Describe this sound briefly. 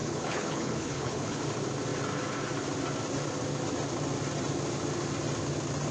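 Belt-driven wood crusher running at full speed while shredding wood, a loud, steady rushing and grinding noise over a constant machine hum, as fine chips and sawdust spray out of the discharge.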